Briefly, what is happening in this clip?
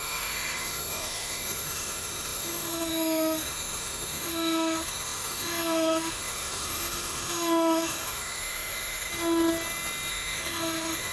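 Oscillating plaster-cast saw running with a steady whine while cutting through a plaster leg cast.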